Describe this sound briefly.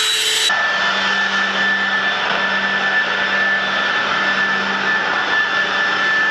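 Black & Decker lithium-ion cordless handheld vacuum running with a steady high whine.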